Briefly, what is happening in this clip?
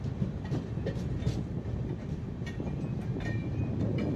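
Express passenger train running on the track as it pulls into a station, heard from the open doorway of a coach. A steady heavy rumble of wheels on rail, with irregular clicks as the wheels cross rail joints and points.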